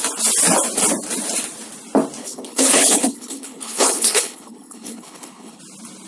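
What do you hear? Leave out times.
Corrugated cardboard shipping box being sliced open with a utility knife and its flaps pulled back.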